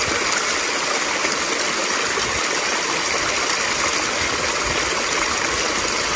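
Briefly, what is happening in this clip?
Small mountain stream trickling and splashing over rocks.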